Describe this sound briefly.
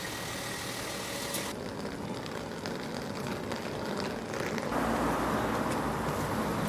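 Road and engine noise inside a moving car's cabin, a steady low rumble.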